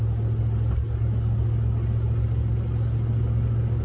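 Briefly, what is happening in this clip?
Steady low drone of a vehicle's engine and road noise heard from inside the cab while driving.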